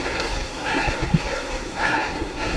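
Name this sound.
bicycle ride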